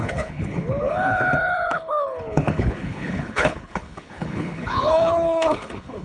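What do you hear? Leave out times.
Skateboard wheels rolling and grinding on a concrete bowl, with sharp clacks of the board.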